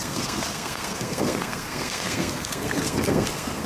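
Wind gusting over the microphone in a snowstorm: a low rumbling buffeting that swells and fades irregularly every second or so, with a few faint ticks.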